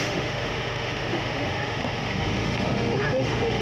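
Vehicle engine idling steadily, with people's voices talking over it, louder near the end.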